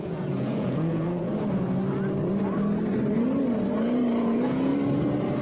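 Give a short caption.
Several modified racing saloon engines of over 1800 cc revving up and down together on a dirt track, their pitches rising and falling continuously as the cars accelerate and lift through the corners.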